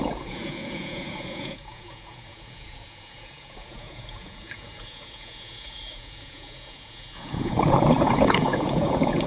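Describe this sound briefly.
Scuba diver breathing through a regulator underwater.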